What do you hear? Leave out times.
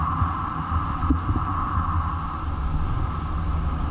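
Snowboard running fast over packed snow with wind rushing over a GoPro's microphone: a loud, steady rush and rumble.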